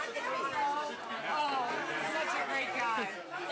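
Speech only: a woman talking close to the microphone, with other people's chatter overlapping behind her.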